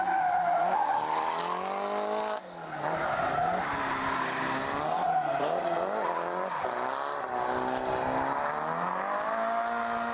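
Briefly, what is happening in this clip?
Drift car's engine revving up and down again and again as it slides sideways, with the rear tyres screeching and spinning on the tarmac.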